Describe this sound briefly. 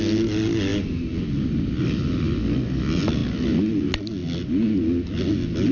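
Motocross bike engine racing at full throttle, its pitch climbing and dropping again and again as the rider revs through corners and gears, heard onboard with clatter and a few sharp knocks from the bike over the bumps.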